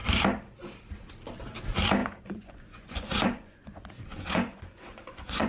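Kitchen knife slicing an onion thinly on a plastic cutting board: five slow strokes about a second apart, each a crisp cut through the onion ending in a knock of the blade on the board.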